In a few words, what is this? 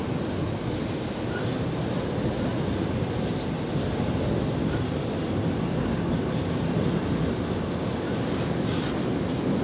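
freight train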